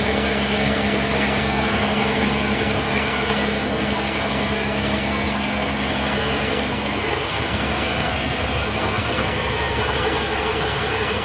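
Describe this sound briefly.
A heavy engine running steadily with a low drone.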